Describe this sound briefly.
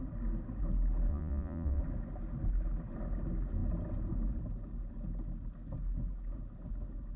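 Water rushing and splashing against the hull of a kite-towed kayak under way, with wind buffeting the microphone in a heavy, gusting low rumble.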